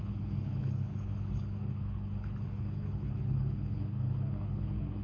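A steady low mechanical hum, like a motor running, throughout.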